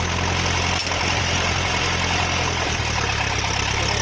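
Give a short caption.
Vintage Fordson tractor engine running steadily under load as it pulls a plough through the soil.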